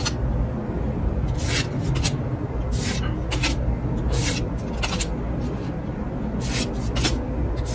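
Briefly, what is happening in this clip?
Pokémon trading cards being slid one by one off the front of a hand-held stack: about a dozen short, soft swishes and flicks of card on card, irregularly spaced.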